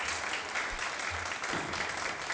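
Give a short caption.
Audience applauding.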